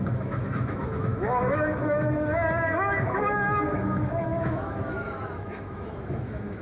Marina Kalkan, Turkey - 915b Muezzin call to prayer (late evening)
Recording of a late evening call to prayer.
AB stereo recording (17cm) made with Sennheiser MKH 8020 on Sound Devices MixPre-6 II.
Antalya, Akdeniz Bölgesi, Türkiye, 21 September